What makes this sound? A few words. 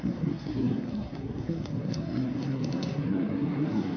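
car engine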